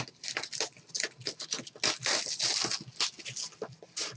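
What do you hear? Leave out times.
Plastic wrapping of a sealed box of trading cards and its packs being torn open: repeated ripping and crinkling in irregular bursts with short pauses.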